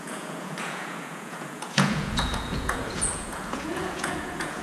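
Table tennis balls clicking against bats and tables in a sports hall, as sharp scattered ticks. About two seconds in there is a single loud thump with a short low rumble after it.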